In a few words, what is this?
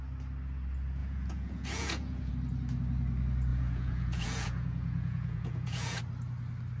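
drill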